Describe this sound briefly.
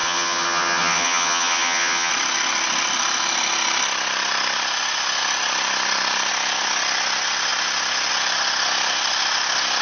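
Small portable electric air compressor running steadily, pumping air into a model steam beam engine that it cannot keep turning.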